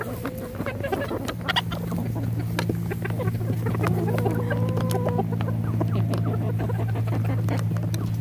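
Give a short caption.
A flock of backyard chickens clucking and calling around a feed dish, with many sharp taps of beaks pecking.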